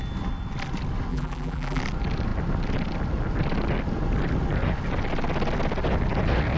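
Wind buffeting the microphone of a camera riding along on a moving road bike: a loud, steady rumbling rush with no voices.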